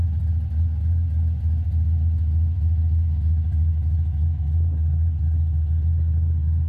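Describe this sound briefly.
1992 Fox-body Ford Mustang's engine idling steadily, heard loud from behind the car near its exhaust outlets.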